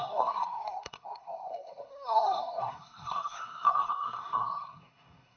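A man picking a padlock with a small metal pick, the pick clicking in the lock, while he whistles one long wavering note. After a short laugh at the start, the note sinks slowly, rises, and is held until it stops shortly before the end.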